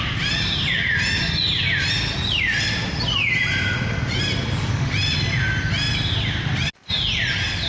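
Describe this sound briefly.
A chorus of birds calling.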